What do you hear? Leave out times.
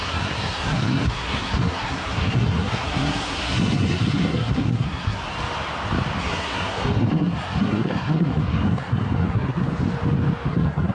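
Handheld smoke grenade hissing steadily as it burns, under gusty wind rumble on the microphone.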